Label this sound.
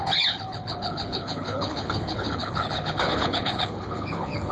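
parrot chicks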